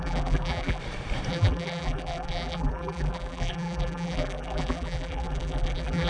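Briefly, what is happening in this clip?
Jet ski running fast over choppy sea.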